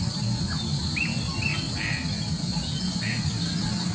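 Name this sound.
insects and birds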